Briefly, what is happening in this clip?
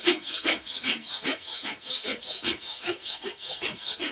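Bhastrika pranayama: a person breathing forcefully and rapidly through the nose, each inhale and exhale a short hissing rasp of air in a quick, even rhythm.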